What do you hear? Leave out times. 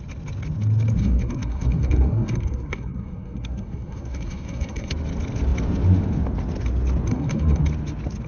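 Rusty bolts of a BMW M57 diesel's crankshaft pulley (vibration damper) being unscrewed by hand with a socket: scattered small metallic clicks and clinks, over a low, uneven rumble.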